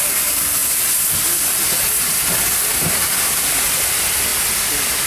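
Steam locomotive releasing steam with a loud, steady hiss that eases slightly near the end.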